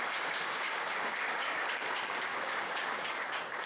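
Audience applauding, a dense patter of many hands that begins to die away near the end.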